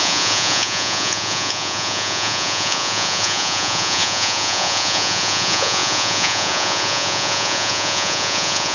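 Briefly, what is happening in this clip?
A puppy chewing a raw chicken neck, with scattered faint clicks and crunches, over a loud steady rushing noise like a running appliance.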